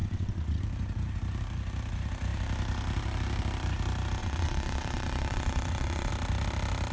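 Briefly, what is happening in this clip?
Yamaha XJR1300's air-cooled inline-four engine idling steadily through aftermarket exhausts.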